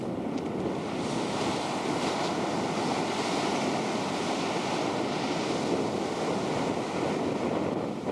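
Ocean surf breaking and washing ashore, a steady rushing hiss that swells about a second in, with wind buffeting the camcorder microphone.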